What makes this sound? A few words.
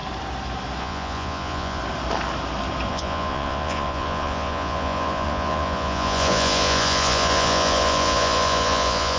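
car engine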